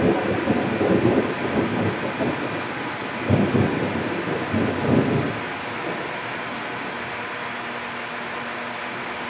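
Thunder rolling and rumbling, swelling twice about three and a half and five seconds in, then dying away about five and a half seconds in, leaving a steady hiss.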